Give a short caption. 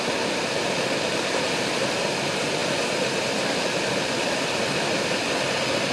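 Propane hand torch burning steadily, a loud even rush of flame, while it heats a copper pipe joint being brazed with a silver solder rod.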